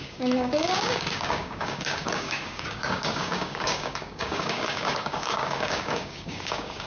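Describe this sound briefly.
A plastic pouch of coconut sugar crinkling and rustling as it is handled and scooped from, a dense run of small crackles and clicks.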